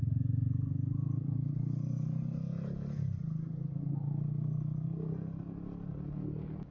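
Motorcycle engine running loud and steady at a low, even pitch. It comes in suddenly and drops away about six and a half seconds in.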